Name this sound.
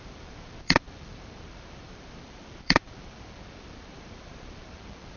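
computer mouse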